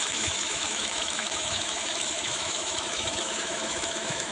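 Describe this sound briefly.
Sliced onions sizzling in hot oil in a non-stick wok.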